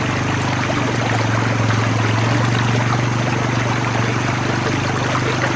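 Shallow stream water rushing steadily, with a low rumble underneath, as water washes through a plastic gold pan held tilted in the current to wash off the top layers of gravel.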